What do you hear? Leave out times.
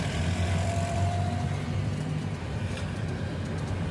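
Ten-wheeler truck's diesel engine running heavily, heard from inside the cab as the truck pulls forward slowly.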